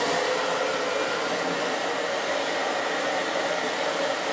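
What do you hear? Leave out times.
Handheld hair dryer switched on and blowing steadily into an open plastic toolbox to dry rain-wet tools.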